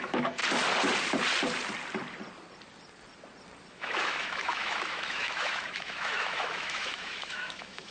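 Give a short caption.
Springboard rattling under a diver's press.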